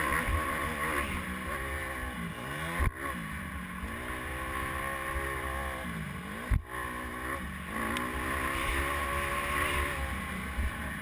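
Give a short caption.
Motocross dirt bike engine, heard from the rider, revving up and falling back again and again as it accelerates out of turns and along straights, with wind rushing over the microphone. Three sharp knocks come through along the way.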